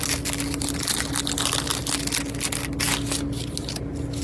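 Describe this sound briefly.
Paper rustling and crinkling in irregular bursts as sheets of craft paper are handled and pressed down onto a small handmade notebook.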